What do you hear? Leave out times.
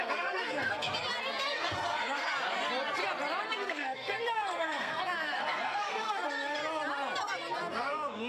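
Several people talking at once, their voices overlapping in a continuous jumble of chatter.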